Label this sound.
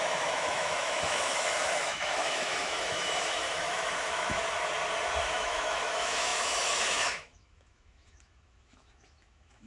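leaf blower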